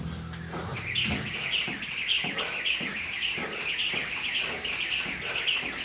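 A jump rope turning fast, squeaking with each revolution: a rhythmic chirp about three times a second with light ticks of the rope, starting about a second in.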